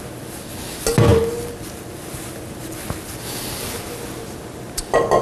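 Stainless steel mixing bowl and metal sheet pan clinking while tomato slices are laid out: a light knock with a short ring at the start, a louder ringing knock just under one and a half seconds in, and a few faint taps near the end.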